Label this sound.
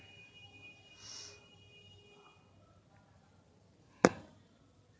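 click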